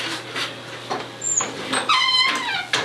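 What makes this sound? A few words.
dog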